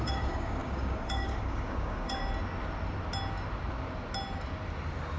Rijeka, Croatia, Electro, Diesel - Electro, Diesel